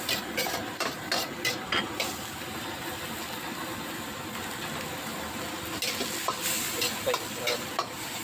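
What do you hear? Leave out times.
Steel ladle scraping and clanking against a steel wok during stir-frying, over steady sizzling.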